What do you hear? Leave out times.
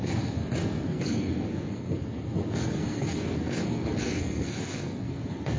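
Railway oil tank wagons of a long freight train rolling past close by: a steady rumble, with the wheels clicking over rail joints in rapid clusters.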